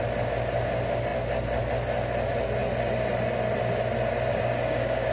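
Steady low machine hum with no change, a constant drone in the room.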